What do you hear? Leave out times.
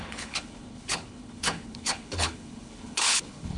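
Steel trowel scraping and spreading grey mortar across a board surface: a run of short scrapes and clicks, with three longer, louder scrapes.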